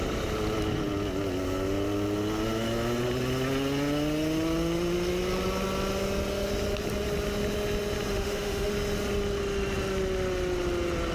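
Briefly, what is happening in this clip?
Racing go-kart engine running hard.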